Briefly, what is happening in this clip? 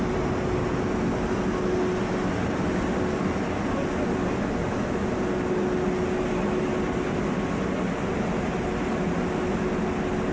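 Double-girder overhead ladle crane working in a steel-mill bay: a loud, steady mechanical din with a steady hum that fades in and out.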